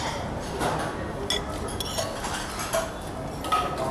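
Metal spoon and fork clinking and scraping against a ceramic plate of rice, with a few sharp clinks, the clearest about one and a half seconds in and again near the end.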